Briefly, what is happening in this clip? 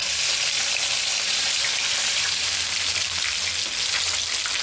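Two whole snapper frying in shallow, very hot oil in a pot: a steady sizzling hiss dotted with constant small crackles and pops.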